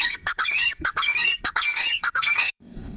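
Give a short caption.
Grey francolin (teetar) calling.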